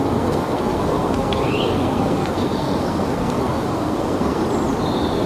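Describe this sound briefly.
Woodland birds singing and calling in short chirps and slurred notes over a steady background hiss.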